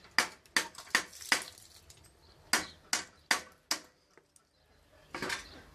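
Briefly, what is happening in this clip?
Hand-made D2 steel cleaver chopping into the edge of an upright wooden stake.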